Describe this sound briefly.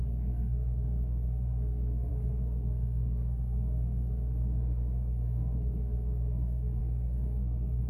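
Refrigerator running: a steady low hum, heard from inside the closed fridge.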